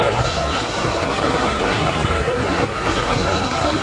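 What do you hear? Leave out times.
Electric trams running on street rails: a steady rumble of steel wheels on the track.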